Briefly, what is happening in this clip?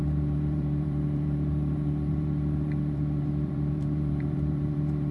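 BMW M4 Competition's twin-turbo 3.0-litre inline-six idling at a steady speed, with no revs, and faint light ticks over the idle.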